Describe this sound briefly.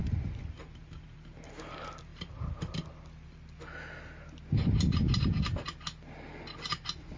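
Small metal gun parts clicking as an AR-15 bolt catch, its spring and detent are worked into the lower receiver, with a few dull thumps.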